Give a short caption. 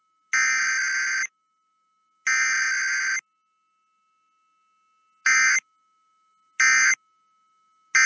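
Emergency Alert System SAME data bursts over FM radio for a Required Weekly Test.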